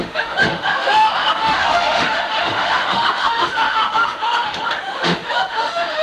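Audience laughing and chuckling, many voices at once, with a few sharp knocks.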